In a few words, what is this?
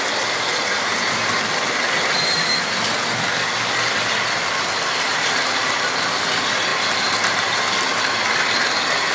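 model train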